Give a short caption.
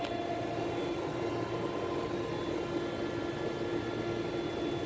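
Steady drone of running rooftop refrigeration and air-conditioning machinery.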